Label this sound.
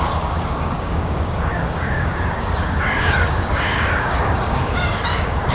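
crow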